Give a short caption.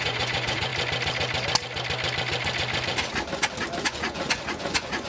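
A small stationary engine running steadily with an even beat.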